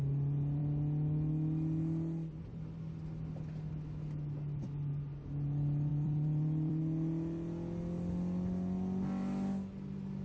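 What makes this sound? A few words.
car engine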